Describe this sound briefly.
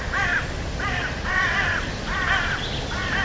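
Crows cawing over and over in the background.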